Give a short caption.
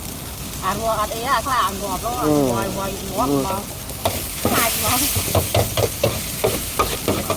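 Food frying on a large flat metal griddle.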